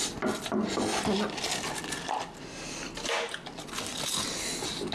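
Close-up eating sounds: Samyang Buldak instant noodles slurped from chopsticks, with sharp clicks of cutlery against a bowl.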